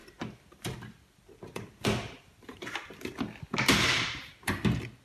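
Plastic control panel of a washing machine being pressed onto the cabinet frame, its plastic tabs clicking and knocking as they seat: a string of sharp clicks and taps, the loudest about four seconds in.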